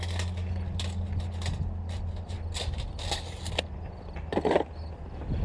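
Footsteps over loose riprap rocks: irregular clacks, knocks and scrapes of boots on stone, with a louder knock about four and a half seconds in, over a steady low hum.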